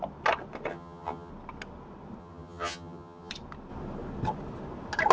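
Irregular light clicks and taps, about a dozen, with the loudest cluster near the end.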